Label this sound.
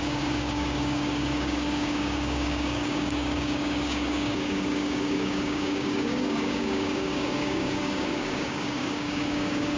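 machine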